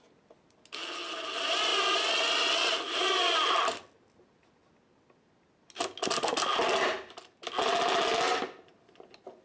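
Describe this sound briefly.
Kobalt cordless drill running in three bursts, wavering in pitch as it drives a bolt into the hub on the drill press's disc. After some light clicks.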